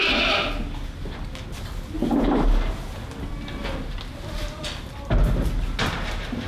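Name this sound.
goat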